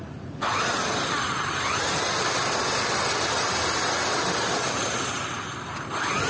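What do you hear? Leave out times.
Electric drill with a countersink bit boring into a pine frame to recess a screw head, running in two bursts.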